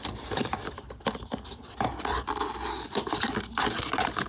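Small cardboard advent-calendar box being pulled open and handled: irregular scratches, rustles and short clicks, with one sharp click a little after three seconds in.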